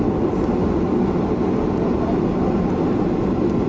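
Steady aircraft noise: an even, low rumble with no distinct events and a faint high whine.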